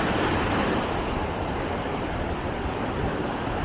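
Sea surf: waves breaking and washing through shallow water, a little louder in the first second, over a steady low rumble.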